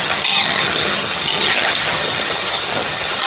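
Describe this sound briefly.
Tempeh frying in hot oil in a wok, with a steady sizzle.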